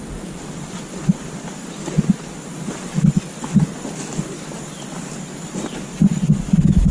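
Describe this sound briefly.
Domestic chickens clucking now and then, among scattered knocks and low thumps.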